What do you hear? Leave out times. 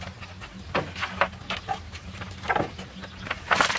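Bamboo poles knocking and clattering against a bamboo frame as they are laid across the top of the walls: a string of sharp knocks, some in quick clusters.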